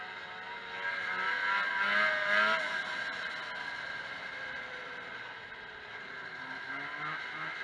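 Vintage 340 cc two-stroke snowmobile engine running at race speed, heard from a camera mounted on its hood. It grows louder and rises in pitch for a couple of seconds about half a second in, then eases back to a steadier note.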